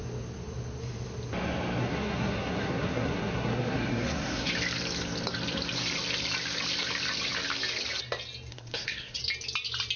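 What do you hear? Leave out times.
Commercial kitchen sounds over a steady low hum: light clinks of a metal mesh strainer and wok.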